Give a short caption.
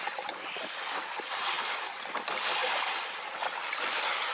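Water rushing and splashing along the hull of a JY15 sailing dinghy under way, surging unevenly.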